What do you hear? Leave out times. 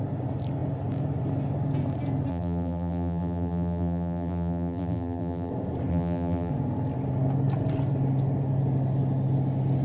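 Pottery wheel running with a steady low hum while a large, hard lump of wet red earthenware is centred and opened on it by hand.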